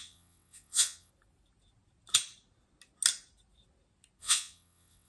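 Winter Blade Co Severn folding knife being worked open and shut by hand. Its blade clicks sharply six times, roughly once a second at uneven intervals.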